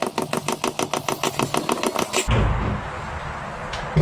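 Hand-operated oil pump clicking rapidly and evenly, about eight clicks a second, as gear oil is pumped into a differential. The clicking stops about two and a half seconds in, leaving a steady hiss, and there is a short knock near the end.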